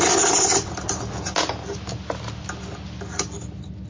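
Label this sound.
jeweler's saw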